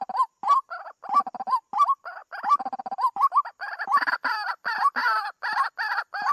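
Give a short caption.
White-breasted waterhen calling.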